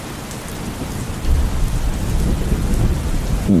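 Storm ambience: steady rain, with a low roll of thunder swelling in about one and a half seconds in and rumbling on.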